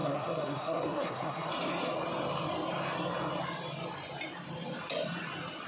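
A butcher's cleaver chops once through goat legs onto a wooden log chopping block: a single sharp knock about five seconds in, over a steady background din.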